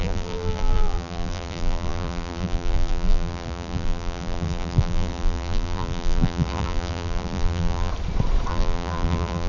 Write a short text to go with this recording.
Yagis antenna array near the 3rd valley, dogsled huskies crying, snowplow, rain on snow.